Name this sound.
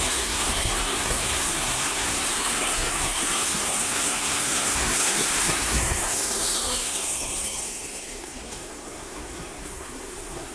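waterfall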